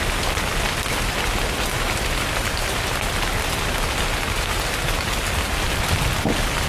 Rain on leaves early morning. Recorded with Zoom H6. Øivind Weingaarde.